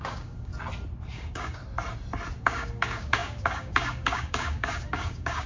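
Bahco carbide scraper drawn in short, quick strokes along the edge of a wooden table-top board, scraping old glue residue off the joint. The strokes start faint and sparse, then from about two seconds in come louder and regular, about three a second.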